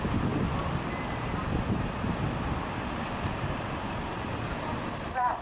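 NABI 40-SFW diesel transit bus driving up the street through traffic, its engine and tyres rumbling steadily. The rumble gets louder about five seconds in as the bus draws up close, with a few short higher-pitched sounds on top.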